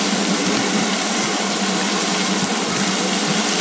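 Steady, even hiss of outdoor background noise with a faint low hum underneath, no voices.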